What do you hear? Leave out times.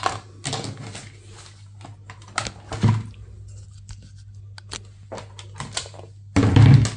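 Handling of cardstock and thin metal cutting dies on a craft mat.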